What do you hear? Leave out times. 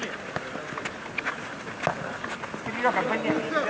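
A football being kicked on a turf pitch: several separate sharp thuds scattered through.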